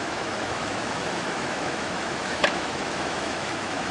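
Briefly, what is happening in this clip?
Whitewater rapids of a slalom course rushing steadily.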